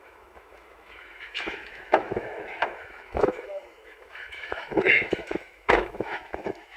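Indistinct voices talking, with several sharp knocks and thumps from handling the car as someone moves from the engine bay into the driver's seat.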